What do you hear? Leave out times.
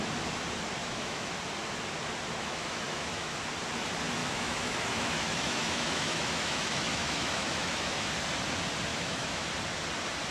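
Heavy rain and gusting wind of a severe thunderstorm, a steady rushing noise.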